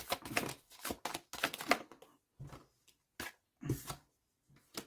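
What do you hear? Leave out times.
A tarot deck shuffled by hand.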